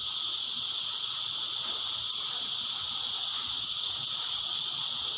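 Chorus of cicadas: a loud, steady, unbroken high-pitched buzz.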